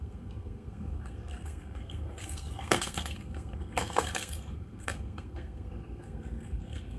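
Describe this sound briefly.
A small ball clattering and rattling about in a plastic divided tray as cats paw at it: scattered light clicks.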